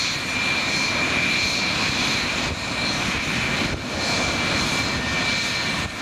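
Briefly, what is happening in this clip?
English Electric Lightning's twin Rolls-Royce Avon turbojets running at idle, a steady jet roar with a high whine.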